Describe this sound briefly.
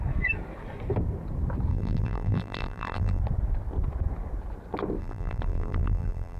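Steady low wind rumble on an action camera's microphone aboard a small sailboat under sail.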